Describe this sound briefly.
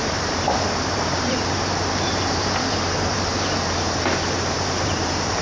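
Steady high-pitched insect chorus over a constant low hum.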